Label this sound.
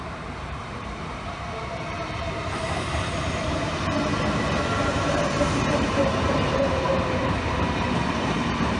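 train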